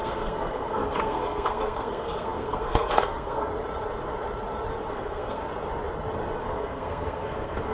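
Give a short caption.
Bicycle rolling along a paved asphalt trail: a steady noise of tyres on the pavement heard from a camera on the bike.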